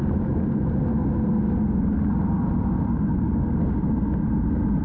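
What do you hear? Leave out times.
Yamaha MT-07's parallel-twin engine running steadily at cruising speed, heard from a camera mounted on the motorcycle, with road and air noise.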